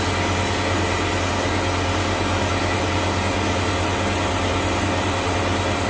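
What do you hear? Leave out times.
Vapor blasting gun with a 3D-printed plastic nozzle blasting a water-and-abrasive slurry with compressed air: a steady, unbroken hiss over a constant low mechanical hum.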